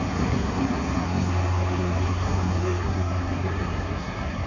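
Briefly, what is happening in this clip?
Diesel test train passing slowly: Class 43 HST power cars hauling yellow Network Rail coaches, with a steady low engine hum over wheel and rail rumble.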